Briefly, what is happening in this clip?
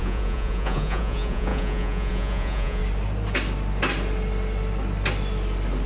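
Hitachi hydraulic excavator's diesel engine running steadily under load with a steady whine over it, and a few sharp clunks and knocks scattered through as the boom and bucket work the mud.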